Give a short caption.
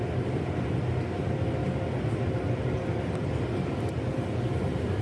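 Automatic tunnel car wash machinery running, heard from inside the car: a loud, steady rushing noise with a low rumble and a faint hum, unchanging throughout.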